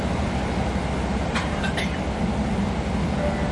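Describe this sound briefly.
Steady cabin rumble of a Boeing 777-300ER, from its GE90 jet engines and airflow, heard from inside the passenger cabin.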